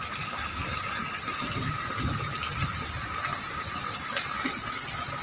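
Heavy rain falling steadily, a dense crackling patter of drops on wet paving and standing water.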